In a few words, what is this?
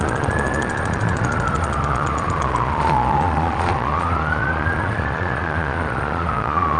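siren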